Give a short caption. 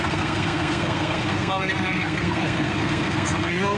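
Heavy diesel truck engine idling steadily, a constant low hum, with voices over it at times.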